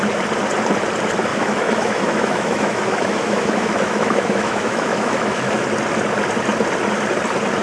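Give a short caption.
Steady rush of flowing, trickling water, unchanging throughout, with a few faint high chirps over it.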